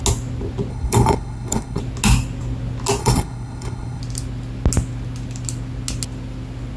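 Small magnetic balls clicking sharply against one another as they are handled and pressed into place, about a dozen irregular clicks.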